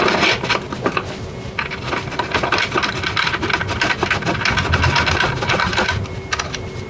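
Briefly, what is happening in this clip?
Light clicks and scratches of gloved hands handling a bicycle's rear wheel and carbon frame during assembly.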